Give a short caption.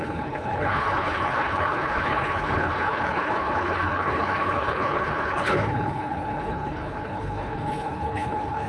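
Ajax gap bed centre lathe running with a steady gear whine.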